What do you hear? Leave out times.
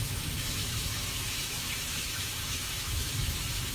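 Simulated thunderstorm: a steady rain-like hiss over a low, uneven rumble, with no distinct thunderclaps.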